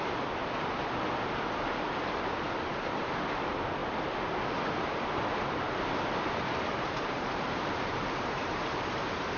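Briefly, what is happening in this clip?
Heavy rain falling with wind, an uneven low rumble of gusts under the hiss of the rain.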